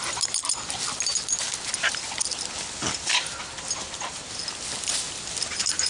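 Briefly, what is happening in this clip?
Two dogs play-wrestling: mouthing and snuffling at each other's faces, with many short clicks and clinks and an occasional faint whimper.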